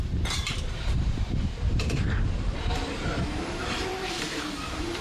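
Metal spatula stirring thick masala gravy in an iron wok, with a few sharp knocks against the pan, under a heavy low rumble that eases after about two and a half seconds.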